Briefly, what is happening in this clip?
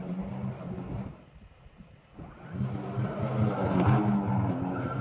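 EGO battery lawn mower running as it cuts tall wet buffalo grass, a steady motor-and-blade hum that dips briefly and comes back as the mower nears.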